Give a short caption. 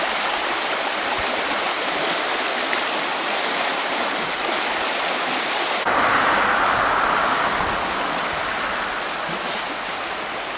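Shallow mountain river rushing steadily over stones.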